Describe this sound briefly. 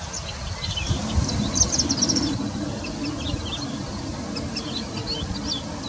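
Male red-backed shrike singing a warbling run of short, high twittering notes over a steady low background rumble.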